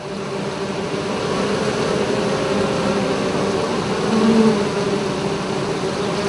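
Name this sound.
honeybees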